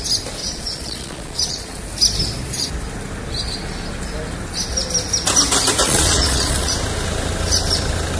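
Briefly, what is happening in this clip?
Swallows giving short, high, repeated chirps as they mob a cat crouching on the ground.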